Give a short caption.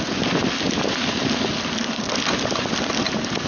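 Mountain bikes riding over a sandy dirt forest track: tyres crackling over sand and grit with rattling from the bikes, and wind buffeting the microphone.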